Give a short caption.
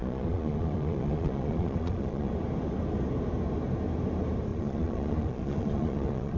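Diesel engine of a Wirtgen Vision 5100-2 tracked asphalt paver running steadily at idle.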